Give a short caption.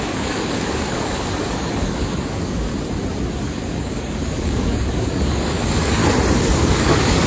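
Ocean surf breaking and washing against a rock jetty, with wind buffeting the microphone.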